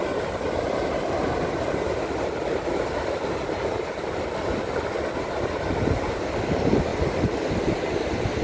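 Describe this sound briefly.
Sea surf washing continuously onto a sandy beach, with wind buffeting the microphone in irregular low gusts.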